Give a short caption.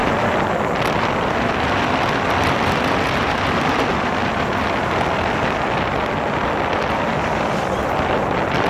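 Motorcycle engine running while riding at road speed, with heavy wind noise buffeting the microphone. The engine note rises and falls through the bends.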